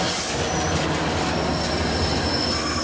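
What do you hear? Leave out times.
Caltrain train, led by a diesel locomotive, approaching and running past the platform.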